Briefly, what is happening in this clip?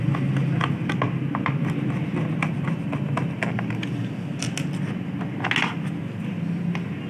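Small screws being driven into the plastic back cover of an extension board with a small screwdriver: scattered clicks, taps and short scrapes of metal on plastic.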